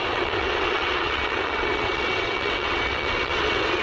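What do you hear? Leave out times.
Antonov An-225 Mriya's six Ivchenko-Progress D-18T turbofans running at low power as the aircraft rolls slowly along the ground.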